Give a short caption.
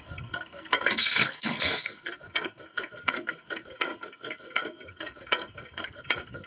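6hp Associated single-cylinder hit-and-miss engine running.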